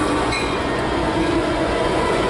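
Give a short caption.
Multi-tone air horn of a New York, Susquehanna & Western freight led by SD60 locomotives, sounding the grade-crossing signal.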